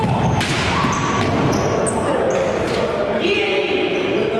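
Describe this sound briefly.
Futsal game in a large sports hall: players calling and shouting to each other, with the thuds of the ball being kicked and bouncing on the hard court.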